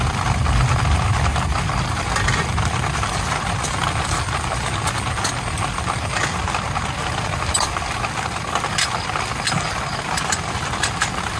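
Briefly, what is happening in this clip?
Steady rain hiss with scattered light clicks and taps, about eight of them at irregular intervals.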